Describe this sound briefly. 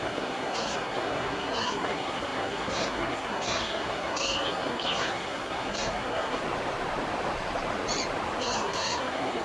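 A waterfall rushes steadily.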